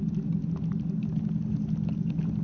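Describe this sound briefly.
Steady low engine-like drone, holding nearly the same pitch throughout, like a truck idling.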